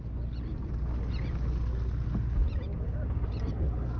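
Steady low rumble of a sportfishing boat's engine, with the wash of sea water alongside.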